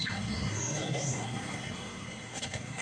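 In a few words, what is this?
bird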